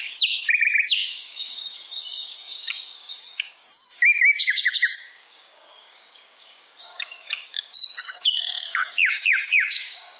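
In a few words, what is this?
bird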